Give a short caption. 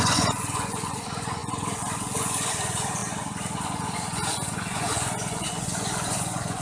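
Motor-driven coconut grating machine running steadily, its motor humming while the spinning grater shreds coconut flesh fed into the hopper with a rough, rattling hiss.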